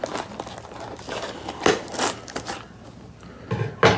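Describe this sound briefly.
A 2014 Rookies and Stars football card box being unwrapped and torn open by hand.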